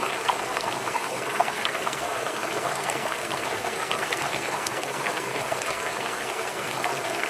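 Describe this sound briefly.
A small woodland stream running over and between mossy rocks into a shallow pool: a steady rush of bubbling, splashing water, dotted with small splashes.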